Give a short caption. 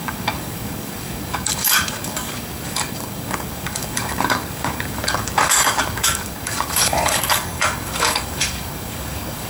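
Small nickel-plated steel parts of a 1954 Tonka toy trailer being handled and fitted together by hand: hinge plates, a pin and a nut clicking and clinking against each other and the bracket. The clicks are light and irregular.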